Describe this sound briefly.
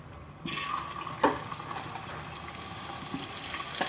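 Small boiled potatoes dropped by hand into hot oil in a kadhai, deep-frying with a hissing sizzle and scattered crackles.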